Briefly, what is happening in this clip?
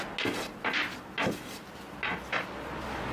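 Long thin wooden rolling pin knocking and clacking against a wooden board in a string of sharp taps while thin dough is rolled out.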